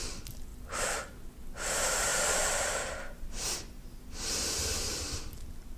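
A woman breathing slowly and audibly, in through the nose and out through the mouth, with pauses between breaths. Two full rounds are heard, each a short breath followed after a pause by a longer one over a second long. This is the calm, pausing breath taught for the transition stage of labour, to ride out the urge to push.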